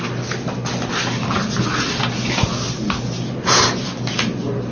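Paper-book page being turned by hand: faint rustling and handling of paper, with one louder swish of the page about three and a half seconds in.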